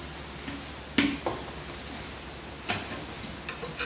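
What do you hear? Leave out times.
Irregular sharp plastic clicks and taps as a T-Rex 250 helicopter's landing skid is worked onto the side tabs of its frame.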